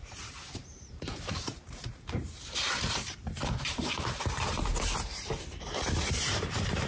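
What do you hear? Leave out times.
Paper stickers being peeled off their backing sheet in short, irregular tearing strokes, with rustling and crinkling of the paper sheets between peels.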